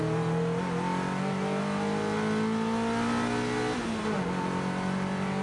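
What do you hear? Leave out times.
MG TF 160's 1.8 VVC four-cylinder engine heard from inside the car through a 4-into-1 manifold and sports exhaust, accelerating with revs climbing and dropping sharply at several upshifts.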